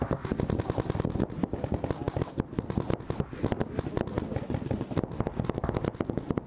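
Paintball markers firing rapid strings of shots, many guns at once, so the pops overlap into a continuous crackle with no pause.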